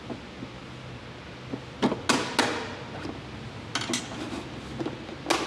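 Sharp snaps and cracks of hard plastic as a flat-blade screwdriver splits the plastic weld holding the factory intake onto a Ford Raptor airbox. Three snaps come in quick succession about one and a half seconds in, lighter crackling follows, and one more sharp snap comes near the end.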